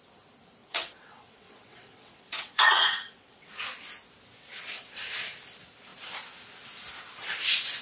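A person tasting sauce from a spoon: a small click, then a short slurp about two and a half seconds in, the loudest sound. After it come soft rustles of a paper napkin wiping the mouth, the loudest of them near the end.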